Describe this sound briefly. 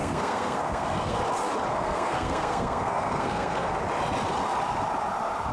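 Stainless-steel RRR regional coaches of a locomotive-hauled train passing close at speed: a loud, steady rush and rumble of wheels on the rails.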